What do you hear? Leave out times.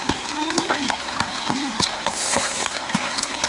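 Whole fish deep-frying in a wok of hot oil: a steady sizzle with many sharp, irregular crackling pops.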